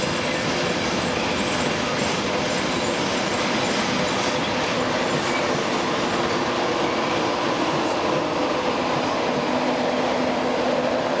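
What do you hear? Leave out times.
InterCity 225 train, Mark 4 coaches hauled by a Class 91 electric locomotive, running slowly through the station: a steady rumble of wheels on rail with a humming drone.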